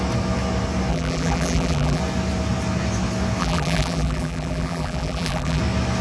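Steady cabin noise of a Bombardier CRJ1000 regional jet taxiing on the ground: its rear-mounted turbofan engines running with a steady hum, over a low rumble from the rolling airframe, with a few faint rattles about three and a half seconds in.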